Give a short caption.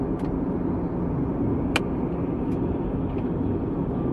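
Steady road and engine noise inside a moving car, picked up by a dashcam.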